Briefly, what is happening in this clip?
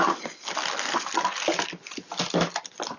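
Plastic bags and cardboard packaging crinkling and rustling as items are lifted out of a box by hand.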